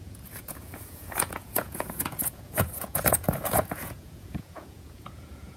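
Clear plastic binder page of trading cards being turned, with a faint run of crinkles and clicks lasting about four seconds, busiest near the end of the turn.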